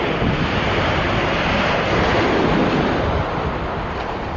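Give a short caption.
Surf breaking on a beach, with wind rumbling on the microphone.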